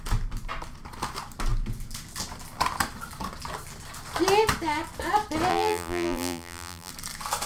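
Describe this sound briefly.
Hockey card pack wrappers crinkling and rustling as packs are torn open and the cards are handled, in a run of short, irregular crackles.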